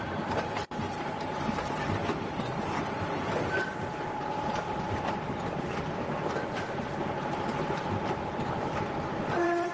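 Automatic packaging machinery running: a steady mechanical clatter and hum with a constant whine and scattered short clicks. A brief pitched, buzzer-like tone sounds near the end.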